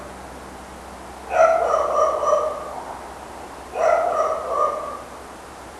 Soundscapes > Urban
Backyard dogs barking
Dogs barking in backyards on both sides of a home in the Riverdale neighbourhood of Yukon at around 10 p.m. on an August night. Recorded on a Zoom H2n in 150-degree stereo mode.
field-recording, barking, riverdale, pets, dogs, backyard, yukon